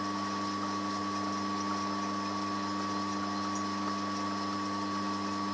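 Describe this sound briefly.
Milling machine spindle running steadily as a 17.5 mm drill is fed into an aluminium motorcycle cylinder head: a constant motor hum and whine with a hiss of cutting.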